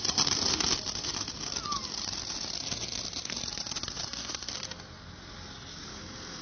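Ground fountain firework spraying sparks with a dense crackling hiss, which cuts off suddenly about four and a half seconds in; a fainter hiss follows.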